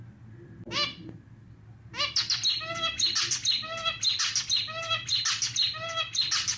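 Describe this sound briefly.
Male zebra finch singing in a rhythmic, slightly out-of-tune clarinet-like style.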